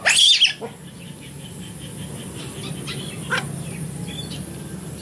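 A baby macaque gives one short, loud, high-pitched squeal about a quarter second in, followed by faint chirps and ticks in the background.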